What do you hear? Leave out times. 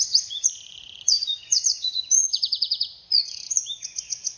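A songbird singing loudly up close.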